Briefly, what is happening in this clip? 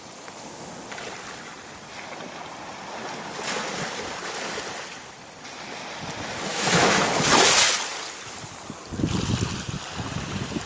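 Small sea waves breaking and washing up a sandy beach.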